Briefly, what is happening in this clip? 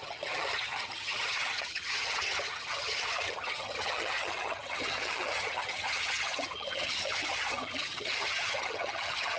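Hands splashing and sloshing shallow river water in repeated surges, with a few sharp slaps.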